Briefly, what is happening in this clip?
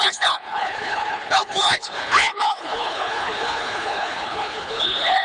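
Shouting voices and crowd chatter echoing in a large hall.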